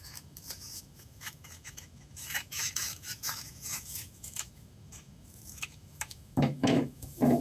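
Scissors cutting an oval out of construction paper: faint, short snipping strokes in clusters with pauses between them, the busiest run in the middle.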